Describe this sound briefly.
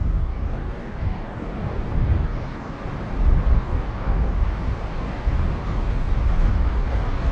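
Ocean surf washing steadily onto the beach.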